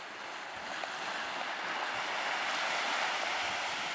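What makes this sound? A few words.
waves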